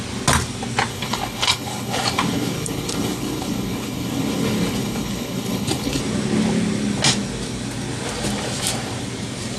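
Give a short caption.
Scattered clicks, taps and small rattles of an amplifier board, its wires and hand tools being handled on a workbench.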